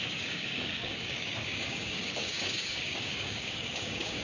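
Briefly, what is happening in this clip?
A passenger train running at speed, heard from inside the carriage: a steady rumble and rattle of the wheels on the track, with scattered light clicks.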